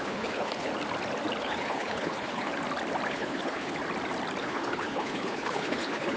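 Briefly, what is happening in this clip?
Shallow creek water flowing and trickling over gravel and stones, a steady rush.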